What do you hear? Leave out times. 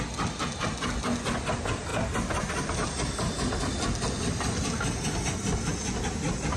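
Steam locomotive working past with a loud hiss of steam and a fast run of rhythmic beats.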